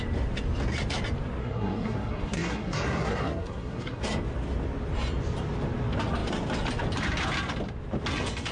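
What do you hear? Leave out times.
Scrap metal being pulled from a truck bed and thrown onto a pile: irregular clanks, crashes and clatters, some sharp and loud, over a steady low rumble.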